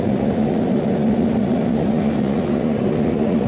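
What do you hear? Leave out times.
A motor running steadily, a constant-pitched hum over low rumbling noise.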